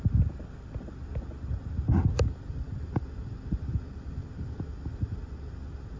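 Gusty thunderstorm outflow wind buffeting the microphone inside a car: a steady low rumble broken by heavy low thumps. The loudest is a cluster about one and a half seconds in that ends in a sharp tap, with a few lighter ticks after it.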